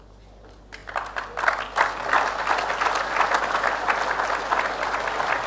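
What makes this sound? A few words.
audience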